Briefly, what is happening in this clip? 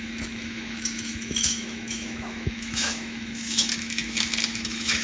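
Scattered light clinks and ticks of kitchen things being handled, over a steady low hum.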